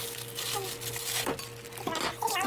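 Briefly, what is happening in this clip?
Water running and splashing in a stainless-steel kitchen sink, with a plastic bag rustling and a few sharp clicks as scissors cut open a pack of salted seaweed stems.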